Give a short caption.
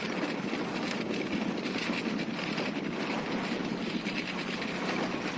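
A small vehicle engine running steadily under way, with a dense, even drone.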